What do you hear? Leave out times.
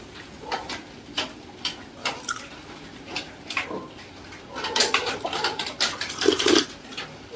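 Eating sounds.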